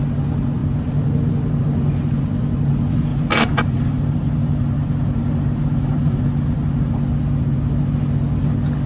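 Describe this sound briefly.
Steady low background hum.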